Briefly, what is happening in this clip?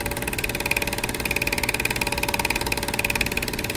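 Motor-driven film mechanism running with a fast, even clatter and a steady high whine.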